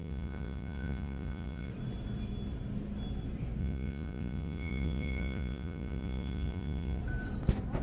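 MTR Tseung Kwan O line M-Train car running through a station, heard from inside the car, with short high-pitched whining tones coming and going over the running noise. The uploader calls this the car's "ghost-howl" braking noise. A sharp click comes about 7.5 seconds in.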